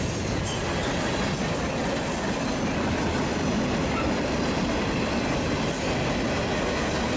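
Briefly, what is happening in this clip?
Freight cars rolling past at speed: a steady loud rumble and clatter of steel wheels on the rails.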